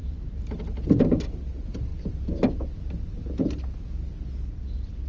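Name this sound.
fishing gear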